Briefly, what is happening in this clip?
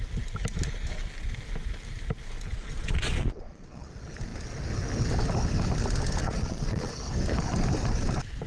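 Canyon Exceed CF SLX mountain bike rolling over a dirt and volcanic-gravel track: knobby tyres crunching on the grit, the bike rattling, and wind buffeting the handlebar-mounted microphone.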